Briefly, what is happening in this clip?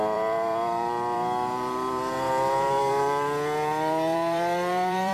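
Gilera SMT's two-stroke engine, fitted with an 80 cc Malossi MHR Team 7T cylinder kit, making a full-throttle power run on a rolling-road dyno.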